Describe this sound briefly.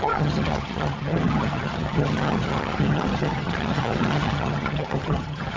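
Dragon boat paddle strokes splashing and water rushing along a one-person outrigger canoe's hull, with irregular low thumps and wind buffeting the microphone.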